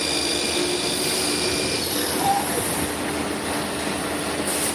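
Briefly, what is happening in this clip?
Copper tube cutting and end-forming machine running.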